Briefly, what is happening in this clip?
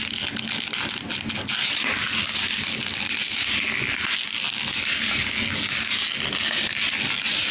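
Labrador retriever chewing and mouthing a piece of clear plastic, crinkling and crackling in quick irregular clicks.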